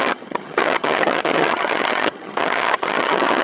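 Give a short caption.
Light airplane's engine and cabin noise heard through the headset intercom, cutting in and out abruptly a dozen or so times with clicks, as the intercom's voice-activated squelch opens and shuts on the noise while taxiing.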